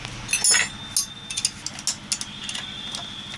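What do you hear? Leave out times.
Steel spanner and sprocket-holding tool clinking against the cam sprocket and its bolts while the bolts are being fitted on a Bajaj Maxima Z cylinder head. There are a few sharp metallic clinks.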